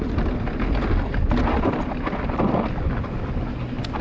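Wind buffeting the action camera's microphone while a mountain bike rolls fast downhill on a dirt trail, with tyre rumble and the bike rattling over bumps. It is roughest and loudest for about a second in the middle, with a couple of sharp clicks.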